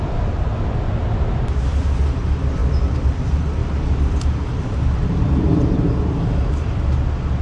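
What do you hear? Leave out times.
Steady low rumble of road traffic, with a few faint clicks.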